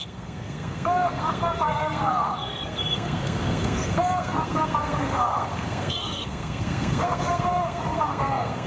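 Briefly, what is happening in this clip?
Many motorcycle engines running together in a steady low drone, with horns tooting now and then.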